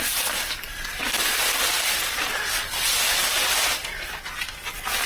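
Fabric top of a pop-up canopy rustling as it is pulled and draped over the folding metal frame, louder from about a second in until about four seconds in.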